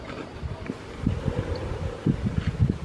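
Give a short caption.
Wind buffeting the microphone in irregular gusts.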